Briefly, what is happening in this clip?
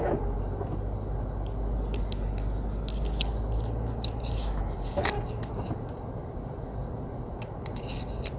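Outdoor city ambience on a snowy day.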